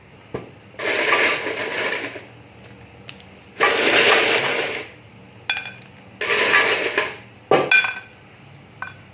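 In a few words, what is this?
aluminium foil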